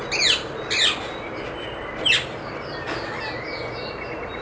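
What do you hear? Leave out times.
Rose-ringed parakeet calling.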